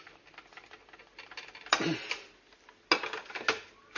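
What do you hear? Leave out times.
Plastic drip tray and grille of a Saeco Xsmall espresso machine being handled: scattered clicks and knocks of hard plastic.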